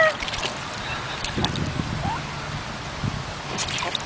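Water sloshing and lapping in a shallow inflatable kiddie pool as it is stirred by hand, opening with a brief high-pitched voice that falls in pitch.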